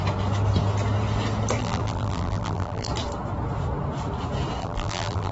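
Soft crackles and ticks of a bread roll being torn and chewed, over a low steady hum that is strongest in the first half.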